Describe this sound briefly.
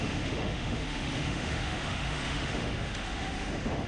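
John Deere 1025R compact tractor's three-cylinder diesel engine running at low revs.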